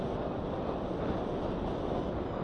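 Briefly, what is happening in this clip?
Wind rushing over the microphone of a paraglider's harness-mounted camera in flight.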